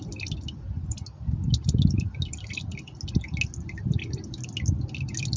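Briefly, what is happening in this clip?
A thin stream of used engine oil drains from the 2.2 L Ecotec's oil pan and patters and drips into the oil below, a steady fine crackle: the last of the old oil running out of the pan.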